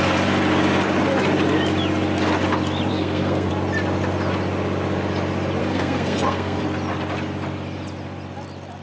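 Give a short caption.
A motor vehicle's engine running at a steady pitch.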